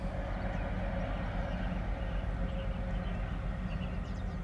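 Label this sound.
diesel locomotive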